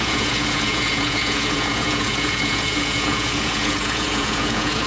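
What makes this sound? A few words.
band saw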